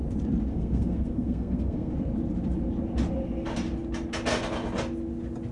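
Interior ambience of an ICE high-speed train running slowly: a steady low rumble from the running gear, with a few short hissing sounds between about three and five seconds in and a steady hum coming in at about four seconds.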